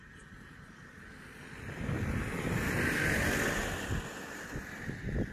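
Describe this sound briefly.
Wind buffeting the microphone throughout.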